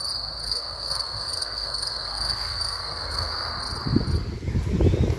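Crickets trilling in grass: a steady, high, continuous chirring with faint rhythmic pulses above it. The trill cuts off about four seconds in, giving way to low rumbling wind on the microphone.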